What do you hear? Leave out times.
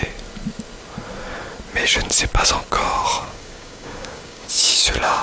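A person whispering in French, in four short spells of words with pauses between them.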